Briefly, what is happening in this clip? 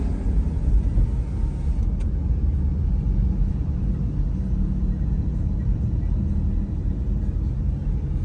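Car driving slowly, heard from inside the cabin: a steady low rumble of engine and road noise.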